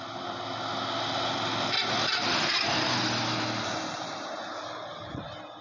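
A bus driving past on a highway: its engine and tyre noise swell as it approaches, peak about halfway through, then fade as it goes away.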